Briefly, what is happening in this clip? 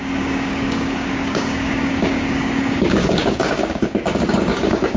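Manhole fire, underground electrical cables burning and jetting flame with a rough, continuous sputtering and crackling.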